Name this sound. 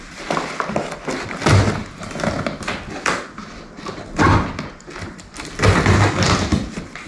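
cardboard box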